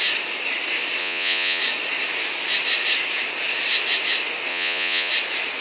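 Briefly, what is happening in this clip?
Crickets and katydids calling together in a dense, high-pitched chorus. A steady trill runs underneath.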